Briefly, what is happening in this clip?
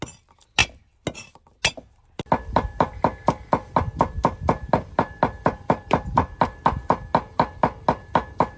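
Cleaver chopping garlic and green onions on a wooden chopping board. A few scattered chops.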